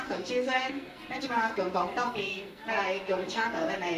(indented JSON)
{
  "title": "Dajia Jenn Lann Temple, 台中市大甲區 - Temple ceremony",
  "date": "2017-03-24 14:16:00",
  "description": "Temple ceremony, The president of Taiwan participated in the temple ceremony",
  "latitude": "24.35",
  "longitude": "120.62",
  "altitude": "56",
  "timezone": "Asia/Taipei"
}